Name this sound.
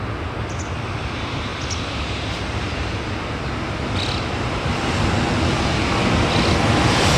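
freight train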